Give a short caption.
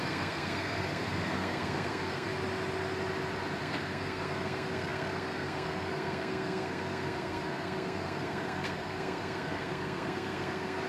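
Four-colour flexographic printing press running steadily as the printed PP woven-sack web feeds through its rollers.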